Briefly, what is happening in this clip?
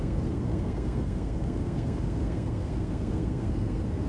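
Steady, unbroken low rumble of a moving vehicle.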